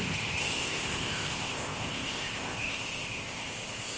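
Steady outdoor background noise: road traffic and wind on the microphone.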